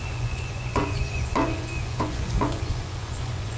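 Steady high insect chirring over a low hum. Between about a half and two and a half seconds in come four short pitched calls, the second the loudest.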